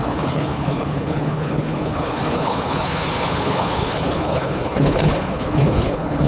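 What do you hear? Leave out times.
Car driving, heard from inside: steady engine hum and road noise.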